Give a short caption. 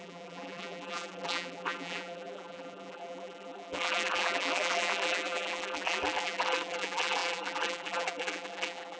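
Kitchen handling noise: quick clicks, taps and crinkles as pots, utensils and food packets are handled at the counter and stove.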